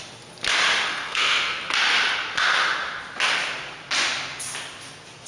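Footsteps going down bare concrete stairs and across a bare floor, a sharp step roughly every two-thirds of a second, each echoing in the empty, unfurnished rooms.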